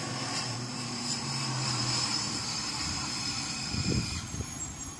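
Garbage truck's diesel engine running steadily as the truck drives along the road, with wind on the microphone and a brief low rumble about four seconds in.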